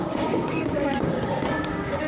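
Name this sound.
strike pad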